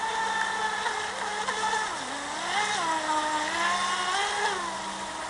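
Radio-controlled model speedboat's motor whining at speed, its pitch dipping about two seconds in, rising again and falling near the end.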